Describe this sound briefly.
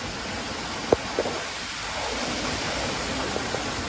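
Steady rushing of flowing river water, changing in level at two cuts between shots.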